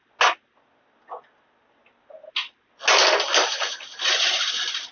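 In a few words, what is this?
cordless drill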